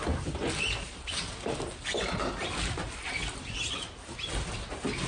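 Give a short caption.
Irregular scraping, rustling and light knocks of hand work, with no motor running.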